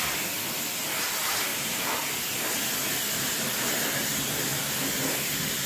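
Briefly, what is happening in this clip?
Self-service car wash pressure washer rinsing a car with plain water: the high-pressure jet hisses steadily as it strikes the body panels, with a steady low hum underneath.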